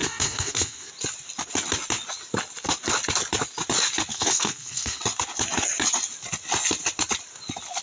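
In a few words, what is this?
punches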